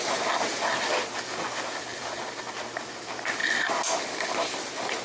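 Several people stepping and shuffling their feet on a hard classroom floor, with the rustle of clothing and some breathing, as a group moves out and back in.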